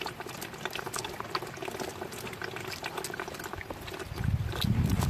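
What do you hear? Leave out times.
Small splashes and drips of water as hands wash roselle calyces in a plastic basin, with many light clicks and trickles.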